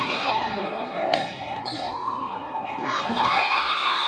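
A volleyball being struck, two sharp hits about two seconds apart, in a large echoing gym, with players' voices around it.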